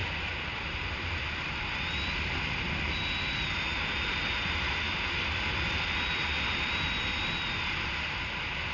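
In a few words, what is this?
wind noise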